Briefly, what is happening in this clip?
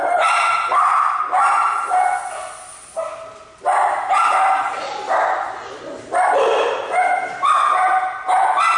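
Small dog barking and yipping over and over in a fast, unbroken series of high-pitched barks.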